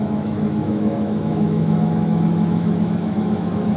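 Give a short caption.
Benchtop microcentrifuge spinning at 11,000 rpm to pellet bacterial cells.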